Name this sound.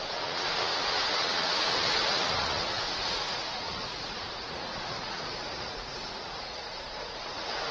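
ocean waves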